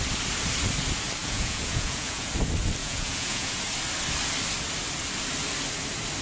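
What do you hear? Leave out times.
Heavy rain pouring steadily, with strong wind gusting across the microphone.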